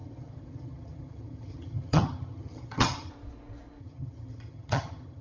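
Baseball trading cards being handled and flipped through a stack by hand, giving three sharp clicks of card edges a little over one and a half, two and a half and four and a half seconds in, with a few fainter ticks between, over a faint steady hum.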